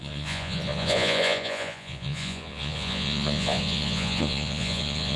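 Forklift engine revving under load as it pushes a large trembesi log across the ground, rising in pitch twice and then held steady at high revs. A brief rushing noise comes about a second in.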